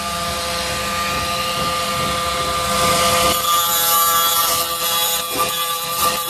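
Angle grinder running with a steady whine; about three seconds in its thin disc starts grinding the steel cutters of a chainsaw chain, and a harsher, hissing grinding noise joins the whine.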